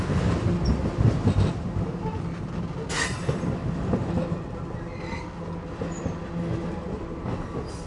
Sound effects > Vehicles
Train Passing Over Bridge
A train passes over a bridge. Captured from below.
bridge, railcar, railroad, railway, train, viaduct